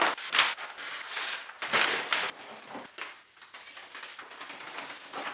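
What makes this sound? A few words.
paper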